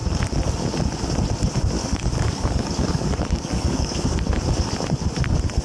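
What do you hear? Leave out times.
Dishwasher wash cycle heard from inside the tub: water jets spraying and splashing against the wire racks, a steady low rumble with many small irregular ticks of water striking.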